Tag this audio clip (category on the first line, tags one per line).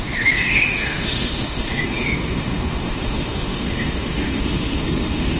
Soundscapes > Nature
field-recording
sound-installation
artistic-intervention
modified-soundscape
alice-holt-forest
phenological-recording
raspberry-pi
data-to-sound
soundscape
Dendrophone
natural-soundscape
weather-data
nature